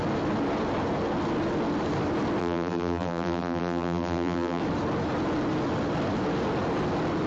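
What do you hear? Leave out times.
Steady, loud rumbling noise of a rail vehicle running along the track inside a tunnel.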